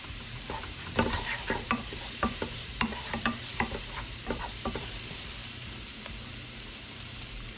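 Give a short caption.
Chopped onion, scallion and pepper dropped into hot curry-seasoned oil in a nonstick frying pan, sizzling at once with a steady frying hiss.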